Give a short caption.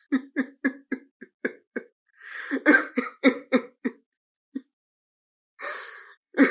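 A man sobbing.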